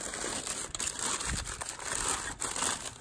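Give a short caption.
Crumpled packing paper crinkling and crackling as hands unwrap an object wrapped in it.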